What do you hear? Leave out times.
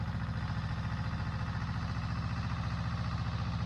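Pasquali 425 compact tractor's 30 hp engine running steadily under load as it pulls a two-furrow plough through garden soil.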